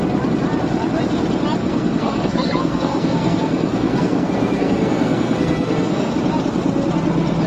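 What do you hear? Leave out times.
Motorboat engine running steadily under way, a continuous drone mixed with the rush of water along the hull.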